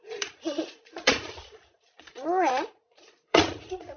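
An empty plastic water bottle is flipped and lands with a thud on a tabletop, falling on its side, a failed flip. Another sharp knock comes about a second in. Voices exclaim around them, with one wavering, drawn-out call just past the middle.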